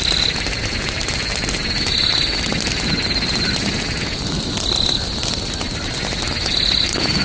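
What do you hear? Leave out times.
Wood campfire crackling, with sharp pops and snaps from the burning logs at irregular moments.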